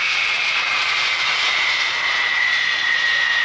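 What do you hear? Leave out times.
NATO Boeing E-3A Sentry's four TF33 turbofan engines running loud as the aircraft rolls past on the runway: a steady jet roar with a high whine that slowly falls in pitch as it goes by.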